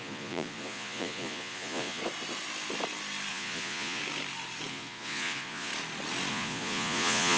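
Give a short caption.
ATV engine running as the quad pushes snow with its front plow blade.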